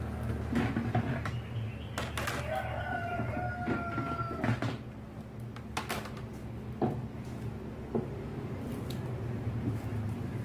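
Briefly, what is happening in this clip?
Hard plastic cabinet panels knocking and clacking as they are lifted out of a cardboard box and set down, with the rustle of the box flaps.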